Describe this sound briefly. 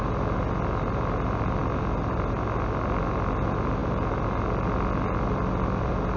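Semi-truck's diesel engine and road noise heard inside the cab, a steady drone as the truck drives slowly in heavy traffic.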